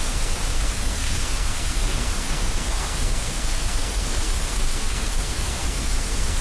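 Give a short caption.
Steady hiss of a boosted night recording from an unattended digital recorder, with a low rumble underneath.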